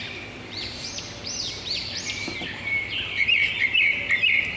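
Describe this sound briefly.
Electric hand mixer beating egg whites, its motor running steadily.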